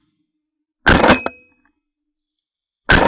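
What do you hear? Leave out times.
Shotgun shots during a partridge shoot.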